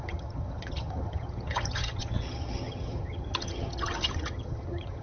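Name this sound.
water splash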